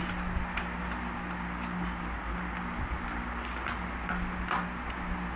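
Plastic router casing being handled and fitted back together: scattered light clicks and taps of the plastic shell halves, over a steady low hum.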